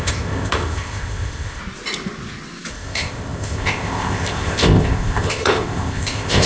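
Metal ladle scraping and tapping against a large cooking pot and a china plate while thick rice pudding is served: a few sharp clicks, with two heavier knocks in the second half, over a steady low hum.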